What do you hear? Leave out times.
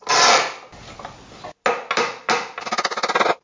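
Steel bar clamps being fitted and tightened over a freshly glued pine joint: metal jaws sliding and rubbing along the bars against the wood.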